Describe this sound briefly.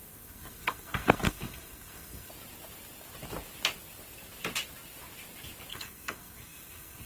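Irregular knocks and thumps from a person walking with a handheld camera: footsteps and handling of the camera.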